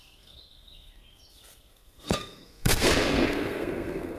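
A Cobra firecracker exploding: a short sharp crack about two seconds in, then about half a second later a very loud bang whose echo fades away over about a second and a half.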